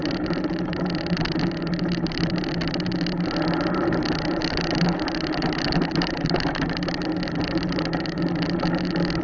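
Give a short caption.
Small motorcycle engine running at a steady pace, heard from the bike while it rides along a dirt road.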